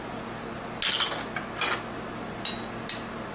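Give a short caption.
Metal screw lid twisted off a glass jar and set down on a wooden tabletop, with the jar handled after: a scattered series of clicks and clinks of metal and glass, a few ringing briefly.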